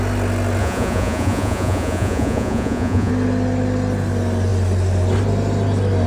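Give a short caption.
Iveco diesel engine of a tracked digger derrick running steadily, a low even hum.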